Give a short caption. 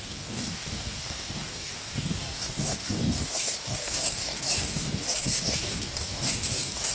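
Scraping strokes of a multi-tool's awl across wood, raising fuzz shavings.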